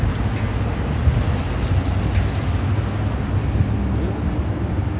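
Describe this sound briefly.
Road traffic: vehicles and trucks running past, growing slowly louder.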